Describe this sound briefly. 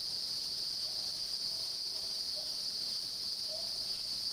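A steady, high-pitched chorus of insects trilling without a break in late-summer woodland. A faint low hum runs underneath.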